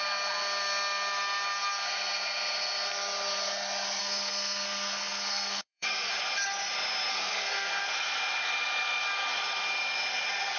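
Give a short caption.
Multi-spindle CNC wood router running, its spindles whining steadily at high speed as the router bits cut into wooden blanks turning on rotary axes.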